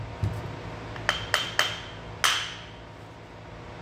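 Club hammer striking a steel front axle shaft to knock it apart from its CV joint: a couple of dull knocks, then four sharp metallic clanks with a ringing tone, three in quick succession a little over a second in and a louder one about a second later.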